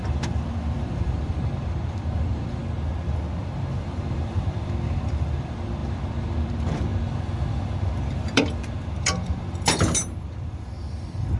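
A steady low engine hum, like an engine idling, runs throughout. About two-thirds of the way through come a few sharp metallic clinks, like tools knocking on metal.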